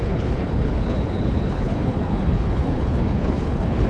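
Steady low rumbling ambience of a large railway station hall, with no distinct events standing out.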